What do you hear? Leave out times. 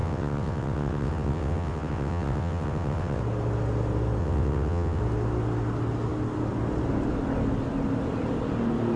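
A motor droning steadily in the distance, with a low hum.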